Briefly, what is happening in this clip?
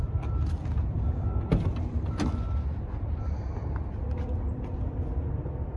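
Jeep Wrangler TJ door being unlatched and opened, with a couple of sharp clicks, over a steady low rumble.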